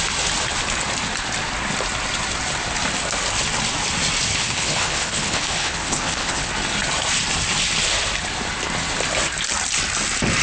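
Garden hose spray watering potted lemongrass: a steady hiss of water pattering on the leaves and soil, a little louder near the end.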